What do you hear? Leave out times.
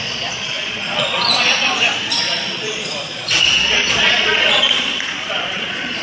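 A basketball bouncing on a hardwood gym floor in a series of sharp knocks, echoing in the large hall, with players' voices in the background.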